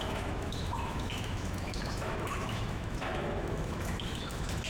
Veterinario, Punto Franco Nord, Trieste, Italy - drops on barrels
former stables building and veterinary, Punto Franco Nord, Trieste. drops falling from the ceiling into a feeder and on empty barrels.
(SD702, AT BP4025)
11 September 2013, ~16:00